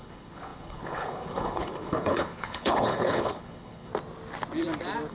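Skateboard on concrete: wheels rolling, a few sharp clacks of the board, and one loud slap of the board hitting the ground about two and a half seconds in, followed by more rolling.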